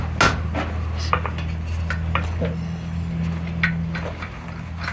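Hand hammer striking hot steel on an anvil: two sharp, ringing blows right at the start. These are followed by a few lighter metallic clinks of tongs and the workpiece against the anvil, over a steady low hum.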